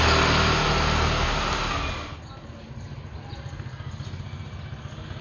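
A motor vehicle's engine running close by with street noise, which drops away suddenly about two and a half seconds in, leaving a faint low rumble.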